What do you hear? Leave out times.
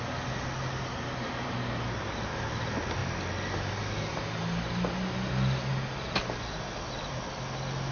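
Outdoor evening background.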